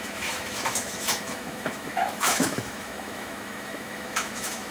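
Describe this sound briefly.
Cat playing with a string toy on a hard wooden floor: irregular light knocks, clicks and rustles as the toy and its string drag and tap across the boards.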